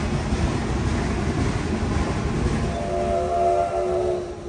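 Steam train running with a steady rumble, then about three seconds in the locomotive's steam whistle blows, a chord of several tones held, breaking off briefly near the end and starting again.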